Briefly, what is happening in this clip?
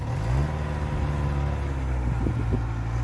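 Small 4x4 off-roader's engine revving as it climbs and crawls through a muddy trial section, the pitch rising and falling again and again.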